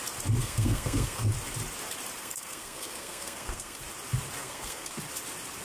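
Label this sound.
coconut grater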